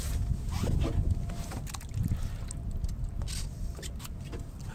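Short scrapes, rustles and clicks of fishing tackle and clothing being handled as line is held and a spinning reel is readied, over a low steady rumble.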